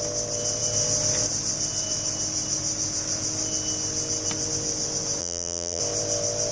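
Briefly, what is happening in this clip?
Dense insect chorus: a high, rapidly pulsing buzz over a faint steady lower drone.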